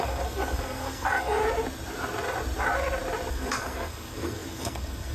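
Steel ladle stirring hot milk in a metal pan on a gas burner, scraping through the liquid over a steady hiss, with a couple of sharp clinks of the ladle against the pan about three and a half and four and a half seconds in.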